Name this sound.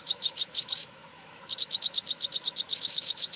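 animal call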